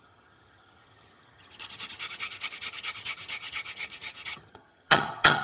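Peeled fresh ginger being grated into a saucepan: a fast, even run of rasping strokes across the grater. Three loud, sharp knocks in quick succession follow near the end.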